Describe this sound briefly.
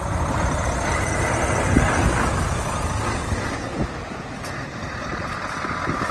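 Lorries driving past one after another, their engine and road noise swelling and fading as each goes by.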